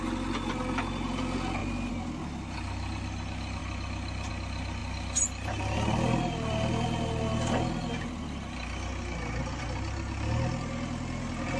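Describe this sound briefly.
JCB 3DX Xpert backhoe loader's 49 hp diesel engine running steadily while the machine works soil, its note dipping and rising a few times as the load changes.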